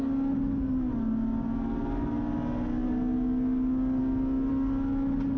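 Honda S2000's four-cylinder engine running hard at high revs on a track lap, heard from inside the cabin. The pitch dips a little about a second in, then climbs slowly as the car accelerates.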